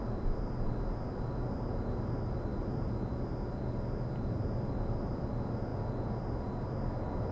Crescent Heights, Calgary, AB, Canada - Garbage Room Bleeping
A weird refuge for the cold and tired. It was very warm in this outdoor nook, surrounded on almost all sides. This building is currently under construction, and it smells new and looks new, and no one is around. I could have fallen asleep; I should have fallen asleep. Why is the garbage room bleeping anyway?
Zoom H4n Recorder jammed under a locked door